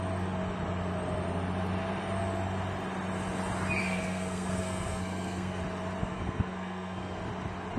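Engine of a ship-mounted lattice-boom grab crane running steadily with an even low hum, with a few short knocks near the end.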